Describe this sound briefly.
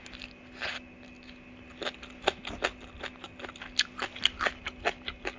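Close-up crunchy chewing and biting of spicy shredded mango salad with rice: many sharp, irregular crunches over a faint steady hum.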